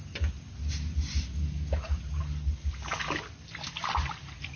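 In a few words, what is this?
fish splashing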